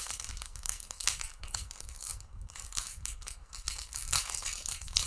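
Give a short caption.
Foil wrapper of a Panini Donruss Optic trading card pack crinkling and crackling as it is torn open and handled, with short pauses now and then.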